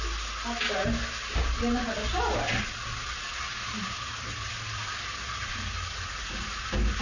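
Handheld shower head spraying water onto a glass shower screen: a steady hiss of running water, with a few low thuds at the start, around a second in, and near the end.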